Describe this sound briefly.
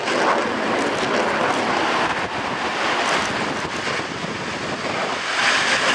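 Jet noise from an AIDC F-CK-1 Ching-kuo (IDF) fighter's twin afterburning turbofans as it takes off and climbs away.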